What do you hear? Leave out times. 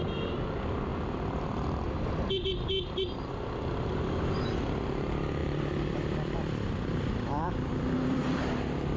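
Motorcycle ride through traffic: steady engine and road noise with wind on the microphone.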